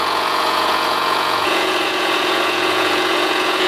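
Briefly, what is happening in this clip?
Audew portable 12-volt tire inflator running steadily under load, pumping a truck tire up from about 20 psi toward its 45 psi set point.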